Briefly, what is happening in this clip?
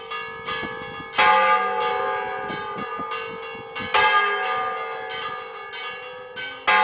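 Church bells rung for a saint's feast day: several bells of different pitches struck in quick succession, their tones overlapping.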